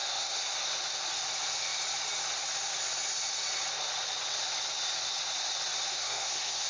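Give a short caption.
A sawmill's vertical band saw runs with its blade free.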